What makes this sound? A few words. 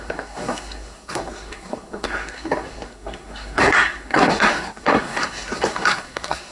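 plastic cabinet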